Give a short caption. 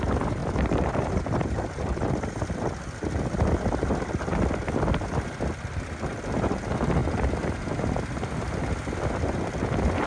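John Deere LA tractor's two-cylinder engine running steadily as the tractor is driven.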